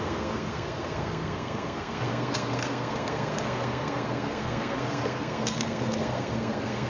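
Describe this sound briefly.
Bakery workroom noise: a steady machine hum with scattered clinks and knocks of a steel mixing bowl, spatula and cake tins as sponge batter is scraped and poured.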